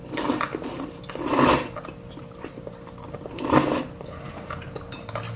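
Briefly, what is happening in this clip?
Eating instant jjamppong ramyeon noodles: several short slurps of noodles, with quiet chewing between and light clinks of chopsticks on ceramic bowls.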